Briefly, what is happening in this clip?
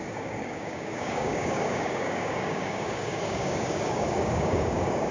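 Sea surf breaking and washing up the shore.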